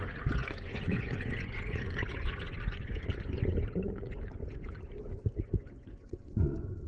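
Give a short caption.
Water sloshing and rushing, with scattered sharp clicks and knocks.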